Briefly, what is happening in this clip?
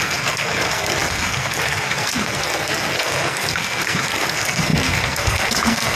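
Water sloshing and splashing as a person wades among moored wooden canoes, over a steady noisy background with scattered small clicks.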